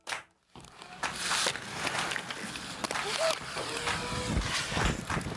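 Inline skate wheels rolling on skatepark concrete, starting about half a second in, with many sharp clacks and knocks and a few heavy low thumps near the end.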